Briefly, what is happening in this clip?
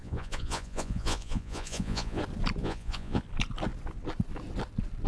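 A person chewing food close to the microphone: a fast, irregular run of crunches and mouth clicks.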